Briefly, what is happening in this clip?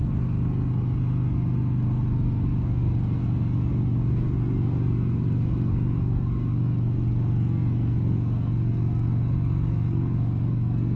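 1996 Harley-Davidson XLH883 Sportster's air-cooled 883 cc V-twin engine running steadily at cruising speed.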